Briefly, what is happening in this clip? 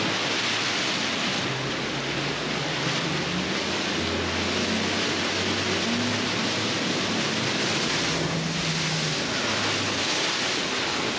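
Bass boat running at speed over choppy river water: wind buffeting the microphone and rushing water over the low drone of the outboard engine, whose pitch steps up and down.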